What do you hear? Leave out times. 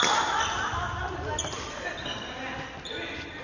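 Badminton play on a wooden hall court.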